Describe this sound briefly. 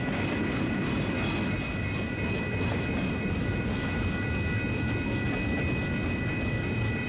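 Double-stack intermodal freight train's loaded well cars rolling past: a steady rumble of steel wheels on rail with irregular clicking and clatter, and a steady high whine throughout.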